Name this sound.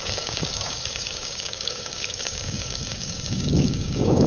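frying onions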